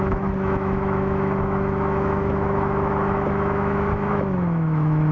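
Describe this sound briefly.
Maserati GranTurismo 4.2-litre V8 through a SuperSprint exhaust, heard at the tailpipe while driving.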